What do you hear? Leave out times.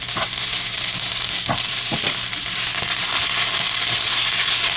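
Food sizzling in a hot frying pan while it is stirred, with frequent clicks and scrapes of the utensil against the pan.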